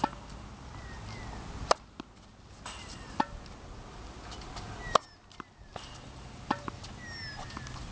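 Tennis ball struck by racket strings in a baseline rally on a hard court: several sharp pops a second or two apart, with fainter ball bounces in between.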